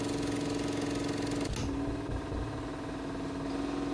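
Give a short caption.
A steady, pitched mechanical hum like a small machine running.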